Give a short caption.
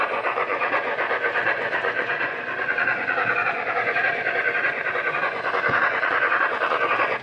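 Steam locomotive sound from the DCC sound decoder in a model Flying Scotsman, played through its two speakers, a bass reflex in the boiler and a megabass in the tender. Separate exhaust chuffs quicken until they run together into a continuous beat.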